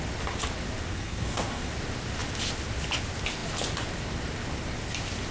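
Light, irregular plastic clicks and taps, about half a dozen, as a small dog paws and noses a hollow plastic Kinder egg capsule against a door frame and floor.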